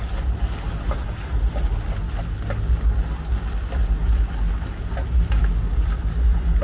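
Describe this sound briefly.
Food frying in a pan, with scattered clicks of a spatula stirring against it over a steady low rumble.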